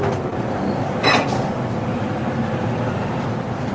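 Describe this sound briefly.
Steady low background rumble.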